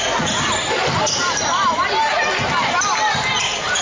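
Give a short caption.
Crowd voices in a gymnasium during a basketball game, many people talking and calling out at once, with a basketball bouncing on the hardwood court.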